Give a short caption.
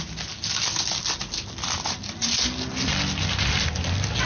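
Clear plastic bag crinkling and rustling as it is worked off a small plastic slime tub.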